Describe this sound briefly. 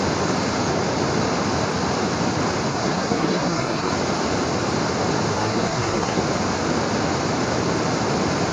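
Waterfall pouring, a steady unbroken rush of water.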